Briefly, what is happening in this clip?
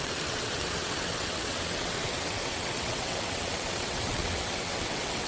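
Creek water rushing over a low rock ledge and through rapids: a steady, even rush of falling water.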